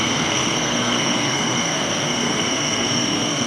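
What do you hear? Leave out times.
Night insects trilling steadily at two high pitches.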